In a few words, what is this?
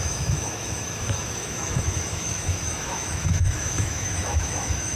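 camera handling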